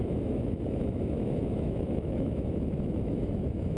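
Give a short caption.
Wind rushing steadily over the microphone of a camera carried in paraglider flight, a dense low rush with no breaks.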